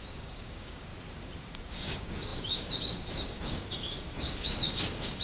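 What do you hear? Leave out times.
A small songbird singing long runs of rapid, high chirps in two long spells, with brief rustling close to the microphone as a roe deer moves through the tall grass.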